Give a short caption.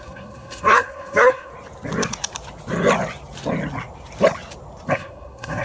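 Australian Shepherd/border collie mix dog barking at a groundhog it has cornered.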